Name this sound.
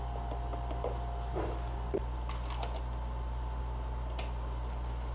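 straw and cup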